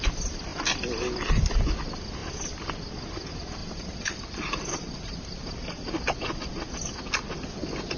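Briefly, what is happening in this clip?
Steady high-pitched drone of insects, crickets or cicadas, with scattered light clicks and rustles from eating rice by hand off a banana leaf and chewing.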